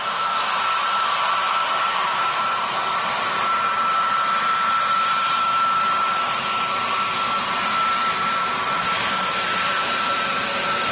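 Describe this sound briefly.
Jet airliner engines running loud and close.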